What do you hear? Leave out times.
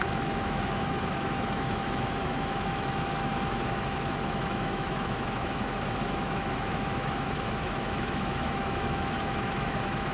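Steady running noise of airport machinery around a parked jet airliner: a constant rumble and hiss with one unchanging mid-pitched whine.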